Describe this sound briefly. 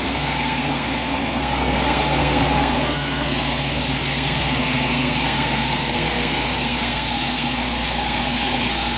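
Large vertical band sawmill running continuously while a red oak log is fed through the blade.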